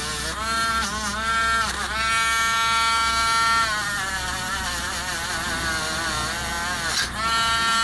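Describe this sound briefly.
Rotary tool spinning a soft brush wheel, buffing rust and corrosion off a small steel part of a Bolex H-16 movie camera: a steady motor whine whose pitch dips and recovers several times as the brush bears on the part.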